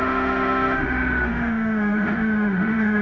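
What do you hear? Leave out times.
Ferrari 458 GT2's V8 racing engine heard from inside the cockpit, accelerating hard.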